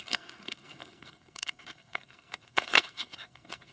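Knife slicing open a foil MRE retort pouch, with crinkling of the pouch and a few short sharp clicks, the loudest about three seconds in.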